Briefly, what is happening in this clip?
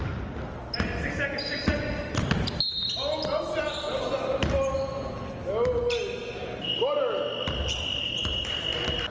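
Basketball bouncing on a gym's hardwood floor during play.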